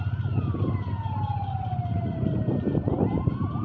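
A wailing siren: a tone that climbs quickly and then falls slowly, cycling about every three and a half seconds, over a steady low rumble.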